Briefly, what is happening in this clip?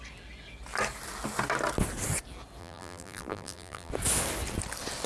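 Rustling and crinkling of thin plastic as a summer roll and its plastic wrapping are handled over a takeout box. It comes in two bursts.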